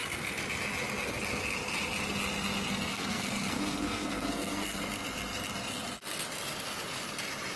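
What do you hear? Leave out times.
Dapol N gauge A3 model steam locomotive running along the track, its small electric motor giving a steady whirr with the rumble of wheels on rail.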